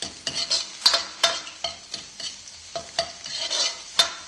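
Metal ladle scraping and knocking in a wok, about two or three strokes a second, over the sizzle of shredded scallion and ginger frying in oil on a low flame to bring out their aroma.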